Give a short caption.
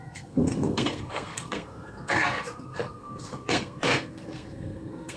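Eating at a table: metal spoons scraping and tapping on plates while two people chew soft, wet chaat, in a few separate bursts.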